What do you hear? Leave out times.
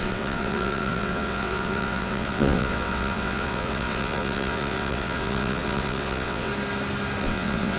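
Mack McNeilus front-loader garbage truck's diesel engine running steadily.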